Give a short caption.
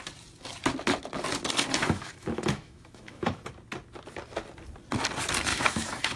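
Paper sheets and packaging rustling and crinkling as they are handled, in irregular bursts.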